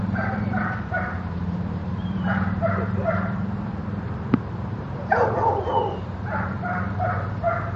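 A dog barking in quick runs of three or four barks, about three a second, with a louder, rougher outburst about five and a half seconds in.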